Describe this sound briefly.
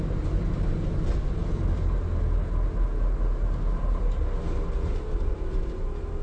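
Alexander Dennis Enviro400 Hybrid MMC double-decker bus under way, heard inside the passenger saloon: a steady low rumble of road and drivetrain.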